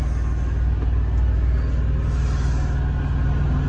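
Steady low diesel drone heard inside a parked International semi-truck's cab, from the truck's auxiliary power unit (APU), which runs so the main engine need not idle to heat or cool the cab.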